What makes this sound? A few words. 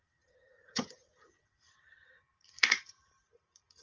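clicks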